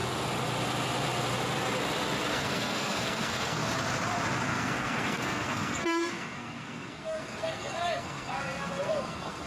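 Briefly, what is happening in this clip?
City buses running and pulling out across a depot yard.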